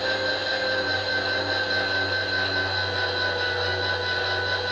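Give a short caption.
Electric table power feed on an RF-31 mill-drill running steadily at a fast feed rate, its motor and gearing giving a constant hum and whine as it drives the table along.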